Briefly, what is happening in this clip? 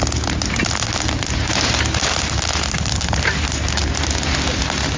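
Brush pile of green leafy branches burning, with dense, irregular crackling and sharp snaps over a rain-like hiss.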